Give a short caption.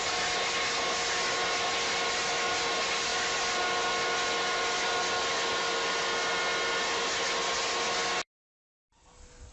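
Corded electric leaf blower running steadily at full power, a loud rushing whine with a few held tones, blowing at a dog.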